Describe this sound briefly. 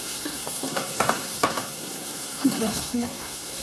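Pancetta and barbozzo (pork jowl) frying in olive oil in a pan: a steady sizzle, with a few soft knocks now and then.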